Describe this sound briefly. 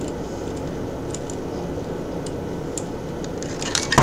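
Scattered faint clicks and light clinks of a fire alarm horn/strobe and screwdriver being handled on a wooden table during wiring.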